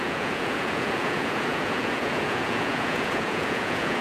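Heavy rain falling on a pond's surface, a steady even hiss.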